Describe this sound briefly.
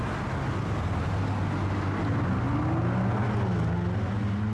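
Sports car engines revving hard as the cars accelerate past in traffic: three runs of steeply climbing engine pitch.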